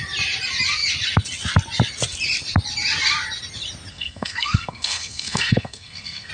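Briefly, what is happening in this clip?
Small birds chirping, with several sharp clicks or knocks scattered through.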